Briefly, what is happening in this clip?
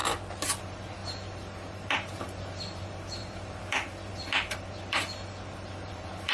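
Chef's knife cutting soft avocado slices on a bamboo cutting board.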